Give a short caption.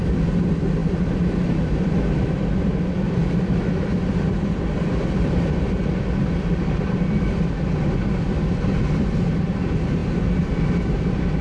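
Freight train covered hopper cars rolling steadily past: a continuous low rumble of steel wheels on rail.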